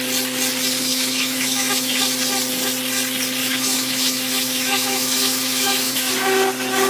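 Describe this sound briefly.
Hydro-excavation: a high-pressure water lance blasting soil while a vacuum excavator's suction hose draws up the muddy slurry, a steady rushing hiss over a constant machine hum.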